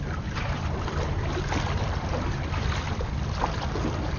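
Sea water sloshing and lapping against a concrete tetrapod breakwater, a steady wash of noise with a low rumble under it and a few faint ticks.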